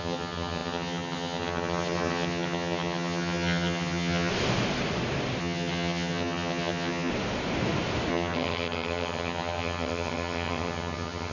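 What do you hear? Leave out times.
Ocean surf washing and breaking against volcanic rock, swelling and easing in waves, with wind on the microphone.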